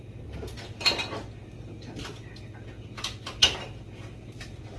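Kitchen clatter: a few sharp knocks and clinks of dishes and utensils being handled, the loudest about three and a half seconds in, over a steady low hum.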